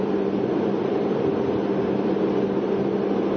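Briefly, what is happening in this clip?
A ship's engines and machinery droning steadily: a constant low hum over an even rushing noise, unchanging throughout.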